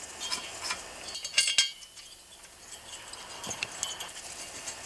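Small metal clinks of steel head bolts and their thick washers being set into the cylinder head of a two-stroke engine, with a few scattered taps and the loudest pair of clinks a little after one and a half seconds in.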